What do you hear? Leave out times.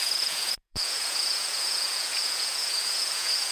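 Insects, such as crickets, trilling steadily in a high-pitched, slightly pulsing chorus.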